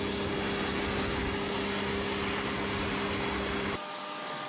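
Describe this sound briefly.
Greenworks electric pressure washer running: its motor and pump hum steadily under the loud hiss of water spraying from a variable nozzle onto a car.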